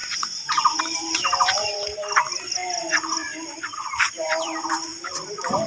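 Domestic fowl clucking in short, repeated calls, over a steady high-pitched background hum.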